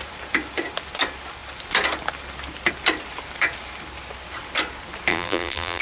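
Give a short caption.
A socket ratchet wrench clicking and metal tools clinking while the starter motor's mounting bolts are worked on a Briggs & Stratton 10 HP engine.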